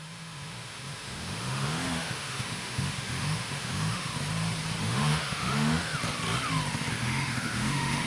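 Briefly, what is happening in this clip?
Trials motorcycle engines revving up and down in short bursts as the riders climb over rocks.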